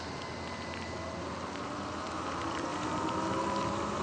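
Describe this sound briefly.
Sur-Ron electric dirt bike's motor whining as it rides.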